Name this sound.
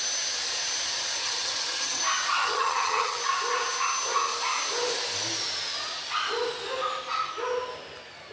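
dog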